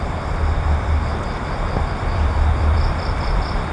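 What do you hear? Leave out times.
Camping gear being handled.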